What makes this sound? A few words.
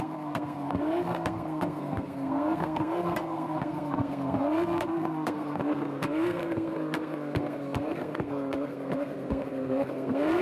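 car engine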